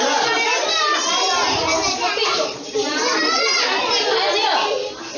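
A roomful of children talking and calling out at once, many high voices overlapping.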